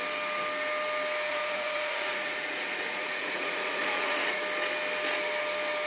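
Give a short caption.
Steady electric whir with a constant mid-pitched whine from inside a Yaesu FL-7000 solid-state HF amplifier, from one of its motors: the stepper motors that drive the band switch and tuner, or its cooling fan.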